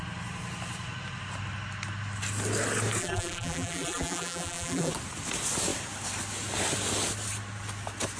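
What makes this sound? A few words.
clothing rustle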